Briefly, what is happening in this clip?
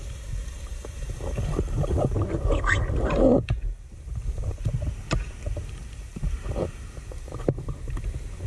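Underwater recording of a scuba diver's breathing bubbles, heard through the camera housing: a steady low rumble.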